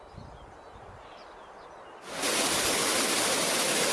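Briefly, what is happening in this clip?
Flowing water in a run of separate outdoor recordings.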